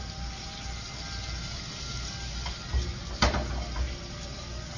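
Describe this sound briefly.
Butter sizzling steadily in a frying pan around pork chops as they are basted.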